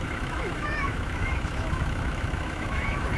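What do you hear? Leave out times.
Large Easter bonfire burning with a steady low rumble, with scattered distant voices of onlookers over it.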